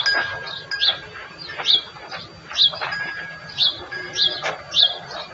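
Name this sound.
bird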